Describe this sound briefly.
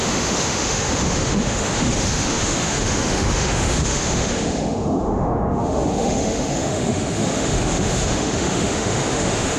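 Whitewater rapids rushing loudly and steadily around a kayak, heard close up from the boat.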